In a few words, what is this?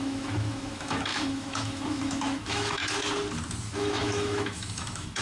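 printer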